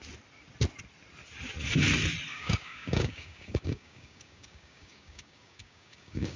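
Handling noise: a scattering of small clicks and knocks, the loudest a thump with a brief rustle about one and a half seconds in.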